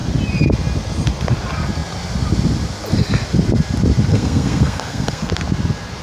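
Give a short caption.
Handling and wind noise on a handheld phone microphone: irregular low thumps and rumble.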